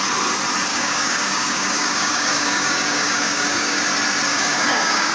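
Water pouring steadily from a pipe into the stainless-steel tank of a grain and bean washing machine, splashing onto its perforated sieve in an even rush, with a faint low hum underneath.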